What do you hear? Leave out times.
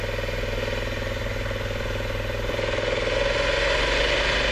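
Motorcycle engine running under way.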